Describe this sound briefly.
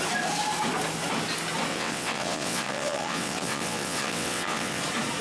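Saddle-tank steam locomotive pulling away from the station with a train of coaches.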